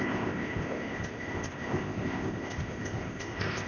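Steel wire nail making machinery running: a steady mechanical clatter with a faint high whine and scattered sharp clicks.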